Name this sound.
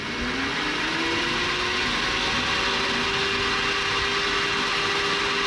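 milling machine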